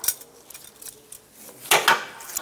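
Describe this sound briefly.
Scattered clicks, clinks and knocks of hand work on hoses, clamps and plastic clips under a car's hood as the upper radiator hose is fitted.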